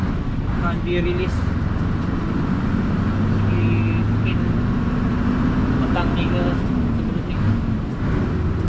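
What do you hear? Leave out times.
Scania truck's diesel engine running, heard from inside the cab while driving on the highway: a steady low drone with road noise, its lowest pitch shifting a few times as the engine load changes.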